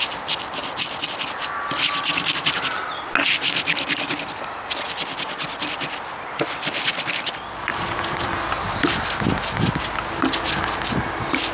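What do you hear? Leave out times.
Stone pestle grinding wet seeds against a stone mortar: repeated gritty scraping strokes in short runs, crushing the seeds to a paste.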